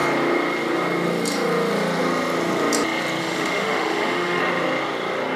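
Floor grinder grinding thinset mortar off a concrete slab, running as a steady hum heard from another room. A few light clicks over it.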